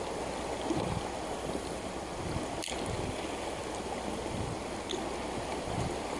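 Steady rush of a fast river's current, with two sharp clicks about two and a half and four and a half seconds in.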